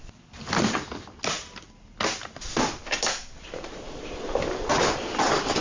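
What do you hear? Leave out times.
Hard-shell suitcase being shut and handled.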